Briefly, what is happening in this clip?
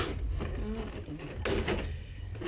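Clear plastic packaging being pulled apart and handled: rustling and crinkling plastic with sharp snaps.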